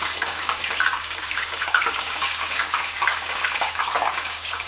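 Potato sticks deep-frying in hot oil (about 180 °C) in a frying pan: a steady sizzle full of small irregular crackles.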